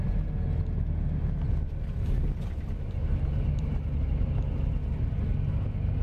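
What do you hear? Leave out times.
Scania coach's diesel engine and road noise heard from a seat near the rear of the cabin: a steady low drone whose engine note rises and falls a few times as the coach changes speed.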